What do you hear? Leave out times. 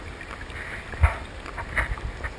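Choppy seawater slapping and lapping against a kayak hull, with light wind on the microphone. Four dull thumps come through.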